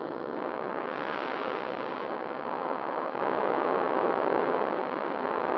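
Wind rushing over the onboard microphone of a Skywalker FPV model plane in flight: a steady hiss-like noise that grows louder about three seconds in.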